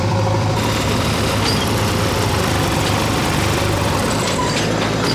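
New Holland 3630 tractor's three-cylinder diesel engine running loud and steady, the sound turning harsher about a second in, as the tractor tries to work its way out of soft, rocky ground.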